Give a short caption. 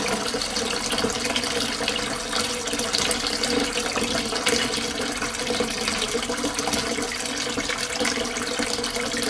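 Water pouring steadily into a sink that already holds standing water, with a continuous splashing rush that gradually gets quieter.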